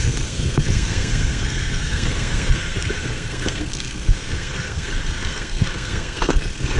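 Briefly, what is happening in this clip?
Commencal Meta AM 29 mountain bike descending a rocky dirt singletrack: tyres rolling and skidding over dirt and stones, with frequent clicks and knocks as the bike rattles over roots and rocks, under steady wind rushing on the microphone.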